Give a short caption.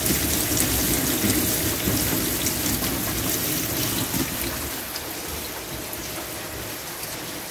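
Steady heavy rain falling on a wet, puddled walkway, drops splashing into standing water.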